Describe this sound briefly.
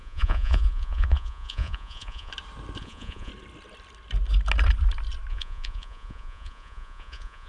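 Scuba diver's exhaled bubbles gurgling underwater in irregular bursts.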